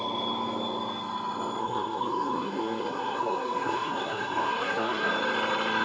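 A Tamiya Aeromax radio-controlled truck pulling a road train of trailers over gravel: a steady running whine from its drivetrain, growing a little louder toward the end.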